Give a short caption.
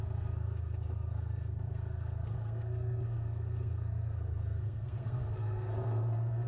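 Off-road vehicle's engine running steadily as it drives along a gravel track.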